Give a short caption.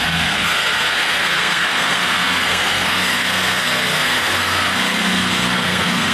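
Safety valves of the LNER A4 Pacific steam locomotive 60019 Bittern blowing off.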